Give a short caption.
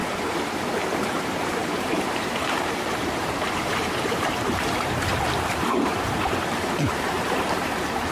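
Shallow stream running over rocks, a steady rush of water.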